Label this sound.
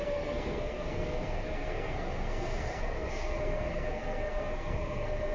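subway train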